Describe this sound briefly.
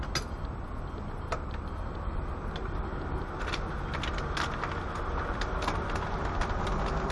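Food sizzling and crackling in a frying pan on a portable gas stove, with scattered sharp pops throughout.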